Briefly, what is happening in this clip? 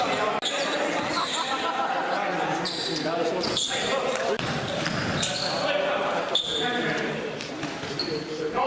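Basketball bouncing on a gym floor during play, with many short thuds, over voices in a reverberant large hall.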